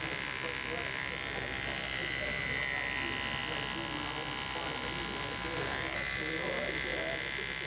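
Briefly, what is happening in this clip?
Andis Ceramic electric hair clipper with a 000 blade running with a steady buzz as it cuts hair at the nape against a comb. The buzz swells and eases as the blade moves through the hair.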